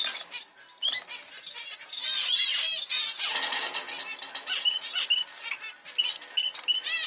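Many short, high chirps from caged finches, with a burst of splashing and wing-fluttering about three seconds in as a red-throated parrot finch hops into a water dish and bathes.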